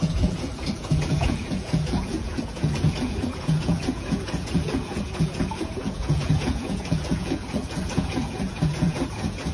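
A pedal boat's paddle wheel churning the water as it is pedalled, a low, uneven beat about twice a second under a steady wash of water noise.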